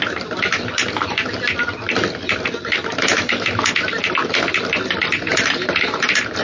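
Glass marbles rolling down a wooden marble run, clacking irregularly against the slanted wooden baffles in a quick, dense string of clicks that thickens about two and a half seconds in.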